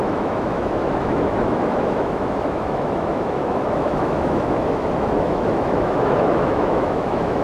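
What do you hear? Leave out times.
Steady rushing white noise with no distinct events, swelling slightly and easing off now and then.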